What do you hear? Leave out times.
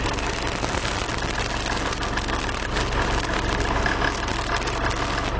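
Drill press running with a step drill bit cutting and scraping into thin sheet metal to deburr the back side of a drilled hole, over the steady hum of the press motor. The scraping comes in two bouts.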